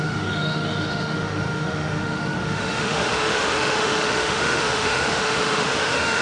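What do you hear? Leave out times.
Steady hum of the hydropower plant's electrical machinery at the transformer room, with a few fixed tones and three short high chirps.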